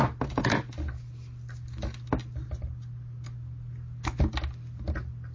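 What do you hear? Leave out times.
Scattered light clicks and knocks from small tools and wires being handled on a workbench during soldering.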